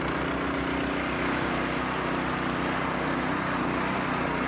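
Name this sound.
snowblower engine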